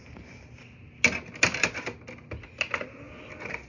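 Handling noise: a quick, irregular run of sharp clicks and knocks starting about a second in, with a few louder taps in the middle.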